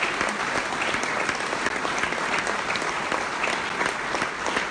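Large audience applauding steadily, a dense crackle of many hands clapping.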